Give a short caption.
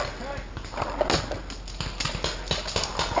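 Paintball markers firing: irregular sharp pops, some single shots and some quick strings.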